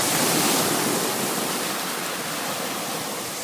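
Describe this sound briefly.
Small Adriatic waves washing up a fine-pebble shoreline.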